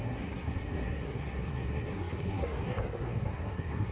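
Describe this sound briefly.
Hiroshima Electric Railway streetcar running on street-embedded rails, a low rumble of wheels and running gear that grows steadily louder as the tram comes up to the stop and passes close by.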